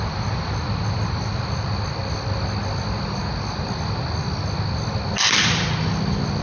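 A single shot from a Crosman Quest break-barrel spring-piston air rifle: a sharp crack about five seconds in, followed a split second later by a second, shorter crack. The pellet hits and knocks down the can target.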